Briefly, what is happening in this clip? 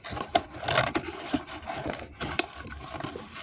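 Cardboard packaging scraped and rustled by hand as a clear plastic display case is worked out of its box, in irregular short strokes with scattered light clicks and taps.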